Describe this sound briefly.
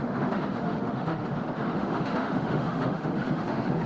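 Heavy hail coming down hard: a loud, steady, dense rattle of countless hailstones striking the ground and nearby surfaces.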